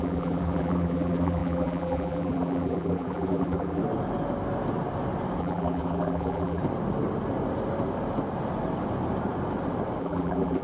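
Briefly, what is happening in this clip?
Class 185 diesel multiple unit pulling away from the platform: its underfloor diesel engines run under power.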